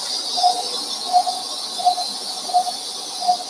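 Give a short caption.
Anaesthetic patient monitor beeping its pulse tone.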